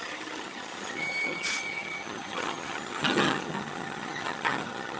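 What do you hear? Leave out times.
Heil Durapack 7000 automated side-loading garbage truck at work: diesel engine running, with a handful of short, sharp hisses and knocks from its air brakes and its hydraulic gripper arm handling a trash cart.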